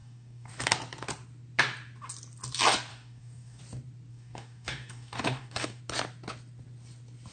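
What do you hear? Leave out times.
Rubber-gloved hands handling a plastic spice shaker.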